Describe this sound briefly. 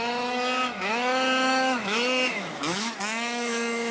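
The 26cc two-stroke petrol engine of an HPI Baja 5T RC car, revving up and down in quick bursts on the throttle while drifting.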